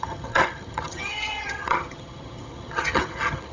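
A domestic cat gives one long meow, begging for food. Sharp knocks come before and after it, the loudest about three quarters of half a second in.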